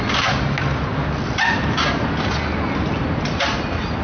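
Trials bicycle hopping on a log and wooden pallets: sharp knocks of the wheels landing, four in all, the loudest about one and a half and three and a half seconds in, some followed by a short ring.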